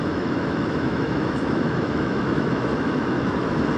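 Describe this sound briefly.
Daegu Metro Line 2 train running through a tunnel, heard from inside the leading car: a steady rumble of wheels on rail.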